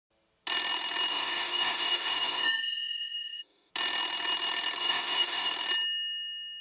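Telephone bell ringing twice, each ring about two seconds long, with the bell tones fading away after each ring.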